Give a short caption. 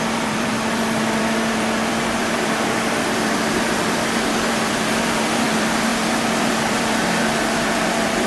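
Dainichi F 250 MC CNC lathe running: a steady machine hum with one constant low tone under a hiss.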